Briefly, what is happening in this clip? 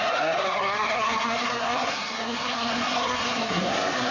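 BMW 3 Series drift cars sliding through hairpins one after another, engines revving hard and repeatedly falling and climbing again as the drivers work the throttle, with tyres squealing and scrubbing through the slides.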